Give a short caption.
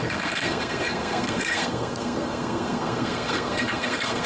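A 3 mm carving knife paring thin curled shavings from walnut wood.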